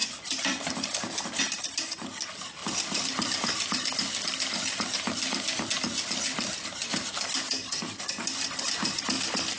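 Wire whisk beating a béchamel sauce in a stainless steel pot on the heat: quick, regular clinks and scrapes of the wires against the metal, with a faint low hum beneath. The strokes grow denser about two and a half seconds in.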